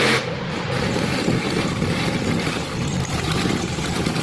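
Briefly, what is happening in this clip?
Multi-engine modified pulling tractor running: a steady, loud engine note.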